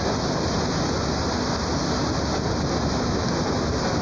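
Steady rushing noise of the moving passenger train meeting a freight train on the next track, its locomotive and tank cars sliding past close alongside, mixed with heavy rain.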